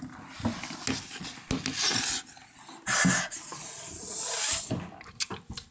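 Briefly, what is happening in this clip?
A small dog panting and snuffling close to the phone's microphone, among rustling and knocks from the phone being handled.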